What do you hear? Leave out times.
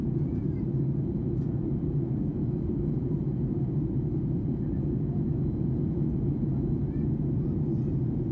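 Steady cabin noise of a Ryanair Boeing 737 in flight: the low drone of the engines and airflow with a strong, even hum, unchanging throughout.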